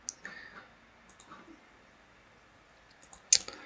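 A few sharp computer mouse clicks spaced out over near quiet, the loudest about three and a half seconds in.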